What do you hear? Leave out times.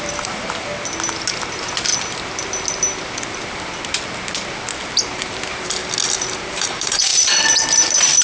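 Small clicks and rattles of a pineapple conure and a parrotlet moving about a wire cage and eating from a hanging bowl.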